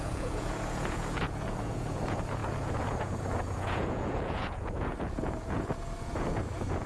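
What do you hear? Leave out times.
Kawasaki GPz250 Belt Drive's parallel-twin engine running as the bike pulls away and rides at low speed, its note rising and falling.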